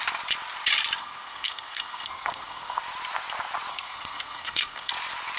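Irregular sharp clicks and taps as a thin 0.4 mm plain sheet is handled and flexed against a steel cabinet frame.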